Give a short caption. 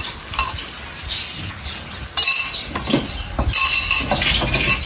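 Ceramic bowls and a wooden spatula clinking and knocking against each other and the pan.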